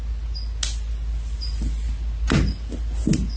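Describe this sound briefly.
Light plastic clicks and taps as small plastic LED light bars are handled, picked up and set down.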